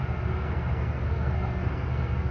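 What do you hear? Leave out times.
A ferry's engines running steadily under way: a constant low drone with a steady hum above it.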